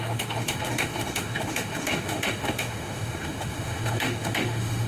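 Sharp light clicks repeating about three times a second over a low steady hum, with two pairs of louder clicks near the middle and about four seconds in.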